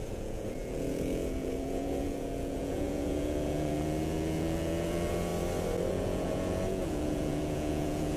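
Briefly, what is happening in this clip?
2017 KTM Duke 125's single-cylinder four-stroke engine on its stock exhaust, accelerating under way, with wind noise.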